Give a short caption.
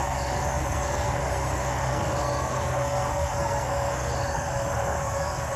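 Crickets chirping steadily in a fast, even pulse.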